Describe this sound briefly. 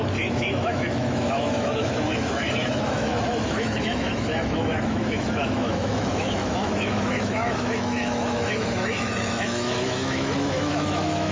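Four-cylinder dirt-track race cars running laps, a steady blend of engines with pitch slowly rising and falling. Indistinct voices run underneath.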